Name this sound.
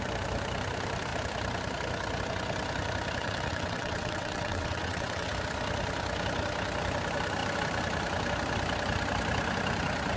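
diesel engine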